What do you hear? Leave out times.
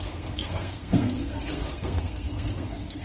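Cream thinned with whole milk pouring from a bowl onto sliced raw potatoes in a stainless steel pot, a steady splashing pour of thick liquid.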